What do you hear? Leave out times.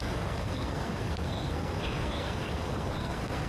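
Lakeside ambience in light rain.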